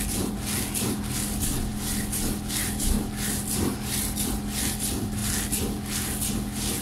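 Bare hands kneading a moist bulgur çiğ köfte mix, rubbing it against a dimpled stainless steel tray in repeated scraping strokes, about two to three a second. This is the kneading stage that works the bulgur until it soaks up the lemon juice.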